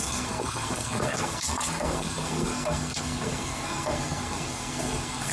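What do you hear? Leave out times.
A horse drinking from a water bowl: scattered wet slurps and drips.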